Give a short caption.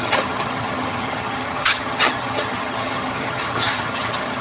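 Silicone-tipped kitchen tongs stirring a cream sauce in a nonstick frying pan.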